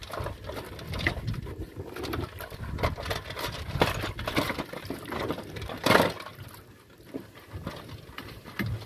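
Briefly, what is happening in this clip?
Metal planetary gears and carrier being scrubbed and turned by hand in a basin of oily liquid: irregular sloshing and splashing with metal clinks and knocks, and a few louder clanks.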